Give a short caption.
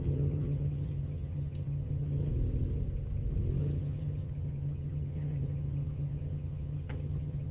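Off-road SUV engine running with a steady low rumble as the vehicle sits or crawls on a dirt trail.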